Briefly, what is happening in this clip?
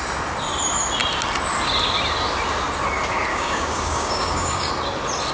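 Woodland birdsong from several birds: high, rapidly repeated notes and trills.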